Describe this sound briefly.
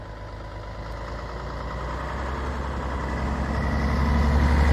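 Scania SBA111 (TGB 30) military off-road truck's six-cylinder turbodiesel working through snow.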